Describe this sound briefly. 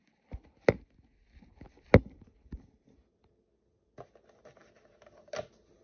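Handling noises of a juice carton and a cup on a kitchen counter.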